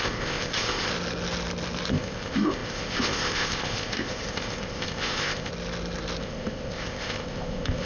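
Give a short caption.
Crispy fried chicken wing skin crackling and crunching as the wing is torn apart and bitten, mixed with the crinkle of a thin plastic glove. The crackles come irregularly.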